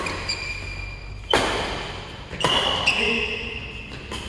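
Badminton rackets striking the shuttlecock in a rally: about five sharp hits that echo in a large hall, the loudest about one and a half seconds in. Shoes squeak on the court floor between the later hits.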